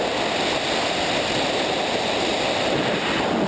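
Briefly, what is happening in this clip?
Loud rush of freefall wind buffeting a wingsuit skydiver's camera microphone, steady and heavy in the low range.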